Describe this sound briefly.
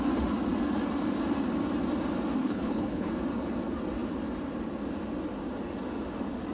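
Freight cars of a CSX train rolling past close by: steel wheels running over the rails in a steady, continuous noise.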